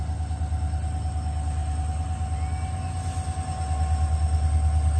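EMD WDP-4 diesel-electric locomotive approaching under power, its two-stroke V16 engine giving a deep, pulsing throb under a steady high whine. It grows louder about four seconds in as it draws near.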